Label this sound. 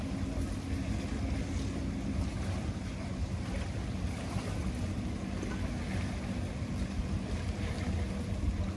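motorboat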